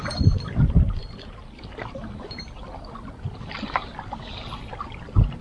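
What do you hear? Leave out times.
Small sea waves lapping and splashing against shoreline rocks, a steady wash with scattered little splashes.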